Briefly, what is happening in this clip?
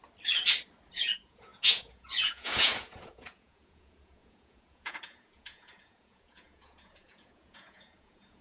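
Cockatiels chirping.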